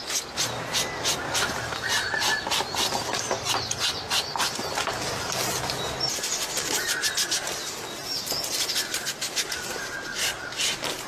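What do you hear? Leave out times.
Crackling, rubbing and many sharp clicks as a crocodile's hide is peeled and cut away from the meat by gloved hands.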